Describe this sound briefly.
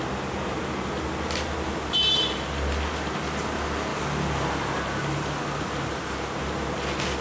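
Steady low background rumble.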